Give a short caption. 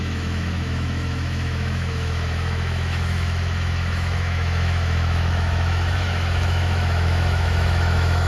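New Holland 3630 tractor's three-cylinder diesel engine running steadily under load while it pulls a heavy disc harrow in four-wheel drive.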